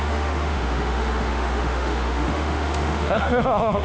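Steady whir of electric RC aircraft motors and propellers in flight, with a low hum under it. A short laugh comes in near the end.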